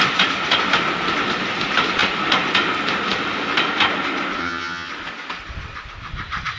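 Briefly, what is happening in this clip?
LSWR T9 class 4-4-0 steam locomotive 30120 passing under steam with a train.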